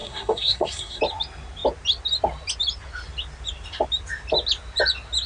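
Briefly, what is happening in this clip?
Broody hen clucking in short, irregularly spaced low clucks, with newly hatched chicks peeping in brief high notes.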